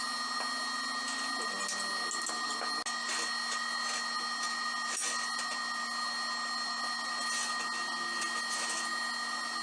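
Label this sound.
welder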